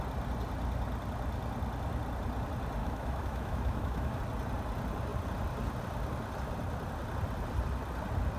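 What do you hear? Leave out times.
A vehicle's engine running.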